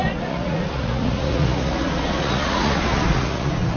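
Diesel engine of a Magirus aerial-ladder fire engine on a Mercedes-Benz chassis, driving past at close range with a steady low drone that grows a little louder near the end.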